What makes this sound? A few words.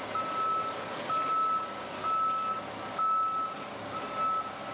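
backup alarm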